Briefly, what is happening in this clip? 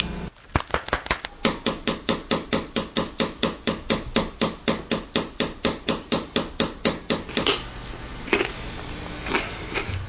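Sharp clicks.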